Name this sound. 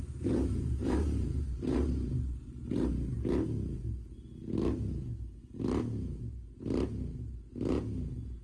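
motorcycle engine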